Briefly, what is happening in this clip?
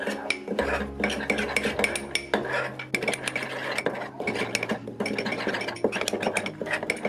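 Metal spoon stirring a thick spice paste in a small bowl, scraping and clicking against the bowl's sides and bottom in quick, irregular strokes.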